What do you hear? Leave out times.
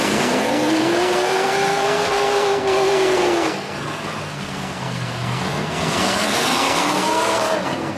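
Demolition-derby pickup truck engines revving hard, the pitch rising and falling again several times as the trucks push and ram, with a few sharp crashes of metal on metal.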